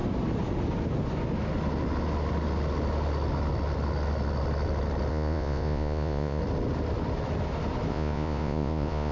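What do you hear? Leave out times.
MAN LE280B 4x4 truck's diesel engine running steadily on the move, with drivetrain and road noise.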